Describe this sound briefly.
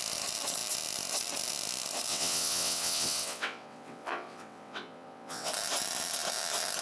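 Wire-feed (MIG) welding arc crackling steadily as a collar is welded in solid over its tack welds on a rear-blade angle-pin mount.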